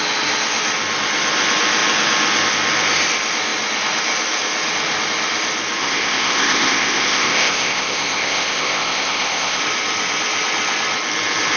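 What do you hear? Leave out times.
Belt grinder running, with a block of hardwood pressed against its sanding belt.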